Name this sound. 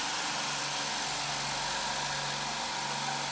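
cigarette rolling machine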